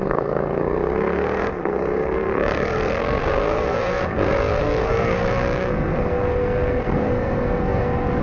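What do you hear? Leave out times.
Yamaha MT-07 parallel-twin through a loud SC Project full exhaust, pulling away and accelerating.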